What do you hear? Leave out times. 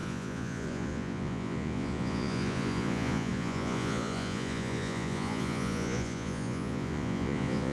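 Several 1/10-scale electric dirt oval RC cars with 17.5-turn brushless motors racing: a steady mix of high motor and gear whines that keep rising and falling as the cars accelerate and back off around the oval.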